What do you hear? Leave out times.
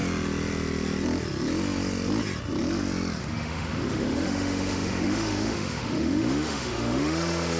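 Motorcycle engine revving, its pitch climbing and falling back several times over a steady low drone.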